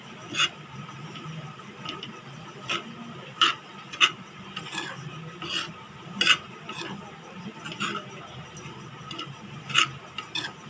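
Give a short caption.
Steel spoon scraping and clinking against a steel pan while stirring grated coconut as it roasts in a little ghee.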